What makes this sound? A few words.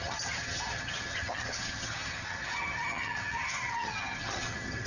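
rooster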